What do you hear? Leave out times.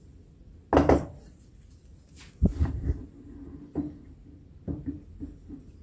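Scattered metal clicks and knocks, with a few louder clunks, as a rotary table is handled and positioned on a milling machine's T-slotted table. A faint steady low hum runs underneath.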